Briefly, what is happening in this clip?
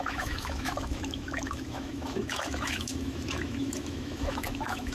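Water splashing and dripping in a plastic tub as a puppy is washed by hand: scattered small splashes and trickles, none regular.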